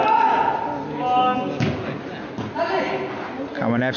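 Mostly men's voices talking in a large covered hall, with a single sharp thump a little under two seconds in.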